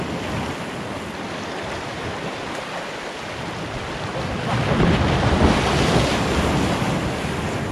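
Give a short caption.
Small waves washing over rocks at the water's edge, with wind rumbling on the microphone.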